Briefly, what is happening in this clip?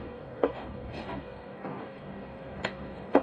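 Eating and table noises: about eight short, sharp clicks and taps at uneven intervals as food and plates are handled.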